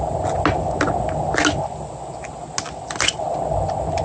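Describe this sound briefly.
Scattered sharp plastic clicks and crackles from a thin clear plastic mold tray flexing as soft clay shapes are pushed out of it, a few of them louder snaps, over a faint steady hum.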